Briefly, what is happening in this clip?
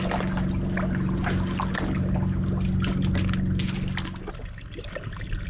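Water sloshing and trickling.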